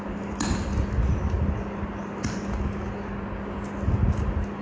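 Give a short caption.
Metal nail nippers snipping through a thick, fungus-crusted toenail: three sharp snips.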